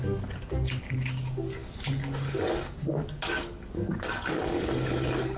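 Cold mul-naengmyeon broth being drunk straight from a large stainless-steel bowl: repeated slurps and swallows, the loudest about two and a half seconds in.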